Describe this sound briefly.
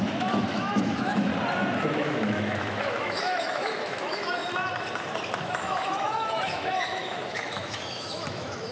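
Basketball bouncing on a hardwood court during play, among indistinct voices.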